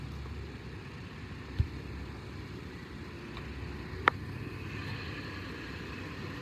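Toyota 4Runner SUV running with a steady low engine hum as it creeps backwards, with two short clicks, about one and a half and four seconds in.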